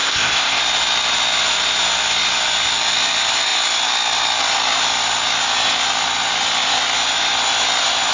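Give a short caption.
DeWalt cordless pressure washer's pump motor running steadily while it primes.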